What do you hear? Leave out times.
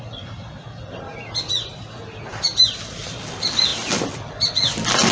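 A cardboard box is handled and set down on a concrete floor.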